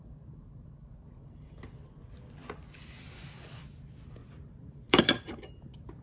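A brush rubbing and swishing faintly on xuan paper, then a sharp porcelain clink about five seconds in as the brush is set down on a porcelain dish.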